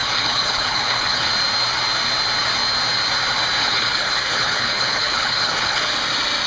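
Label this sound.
domino joiner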